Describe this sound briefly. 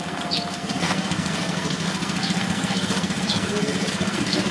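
An engine idling.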